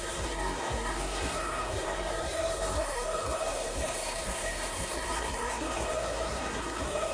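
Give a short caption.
AXYZ Woodworker CNC router spindle running and cutting through a wood sheet: a steady whirring noise with a steady high whine that comes and goes.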